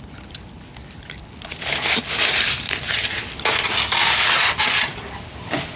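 Paper food wrapping crinkling and rustling in irregular bursts for about three seconds, then one short rustle near the end.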